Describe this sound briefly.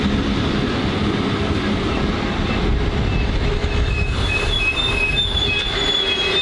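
Hamburg S-Bahn class 472/473 electric multiple unit running into a station: steady wheel-on-rail rumble.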